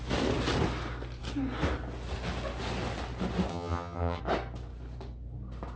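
Plastic wrapping on a taped gift package crinkling and rustling in irregular spurts as it is handled and pulled open, loudest near the start.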